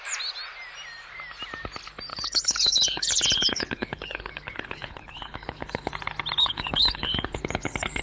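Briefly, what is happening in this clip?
Small birds chirping and twittering in quick, high, curving notes.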